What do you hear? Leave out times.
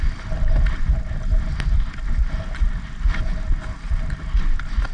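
Walking on a tarmac lane, heard through a body-worn camera: a low, uneven rumble of wind and movement on the microphone with many small footstep clicks, under a faint steady hum.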